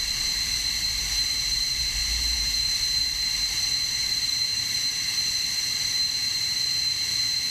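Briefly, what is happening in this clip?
SEPECAT Jaguar's Rolls-Royce Turbomeca Adour turbofan running steadily on a ground run: a loud, high, even whine over a low rumble.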